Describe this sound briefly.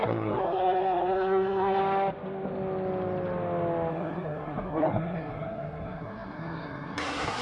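Ferrari 360 GTC's 3.6-litre 90° V8 racing engine running hard at high revs.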